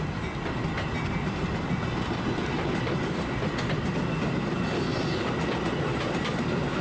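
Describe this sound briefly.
Metra bilevel commuter train passing close, its wheels rumbling and clacking over the rail joints and growing louder.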